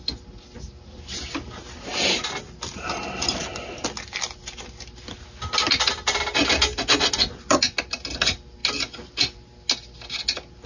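Handling noise from a Husqvarna 572 XP chainsaw being worked over and wiped with a rag on a workbench: faint rubbing and scattered light clicks and knocks, coming thick and fast from about five and a half seconds in.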